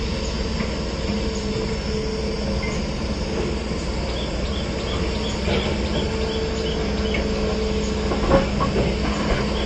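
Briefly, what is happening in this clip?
Excavators' diesel engines running with a steady low hum.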